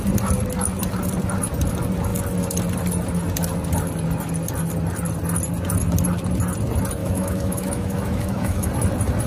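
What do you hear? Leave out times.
Two husky-type dogs running on pavement in harnesses: quick patter of paws with metal collar tags and leash clips jingling, over a steady low hum.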